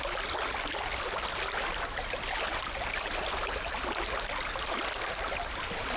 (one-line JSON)
{"title": "Maintenon, France - Guéreau river", "date": "2016-12-29 15:30:00", "description": "The Guéreau river flowing quietly during winter times.", "latitude": "48.59", "longitude": "1.58", "altitude": "99", "timezone": "GMT+1"}